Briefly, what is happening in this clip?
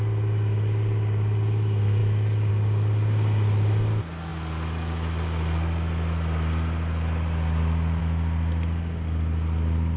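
Mercedes-Benz Unimog U1700L truck's diesel engine running at low speed as the truck crawls along.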